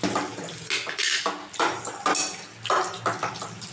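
Hands squishing and mixing marinated chicken in a steel bowl, with bangles clinking against the bowl in quick, sharp strokes about twice a second, some with a short metallic ring. A low steady hum sits underneath.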